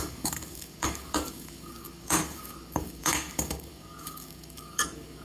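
Metal spoon scraping and knocking against a steel kadai while thick paste is scooped out: a string of sharp, irregular clinks and scrapes, the loudest about two and three seconds in.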